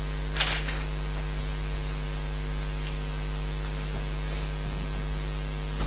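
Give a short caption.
Experimental keyboard improvisation made of a steady electrical hum.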